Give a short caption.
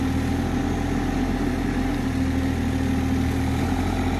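Kubota U30-5 mini excavator's diesel engine running steadily while its boom and bucket dig.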